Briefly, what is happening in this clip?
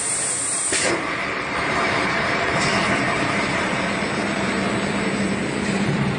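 Steady hiss of air from a PCB vacuum loader's pneumatic suction system, mixed with machine noise.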